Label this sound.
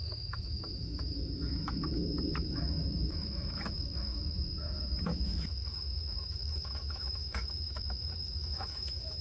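electrical wiring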